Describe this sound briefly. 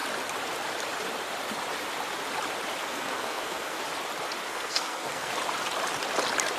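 River flowing steadily, broken by splashes of a large hooked trout thrashing at the surface.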